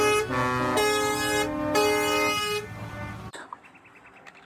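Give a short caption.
Truck air horns sounding a run of long notes, several pitches at once, changing pitch in steps.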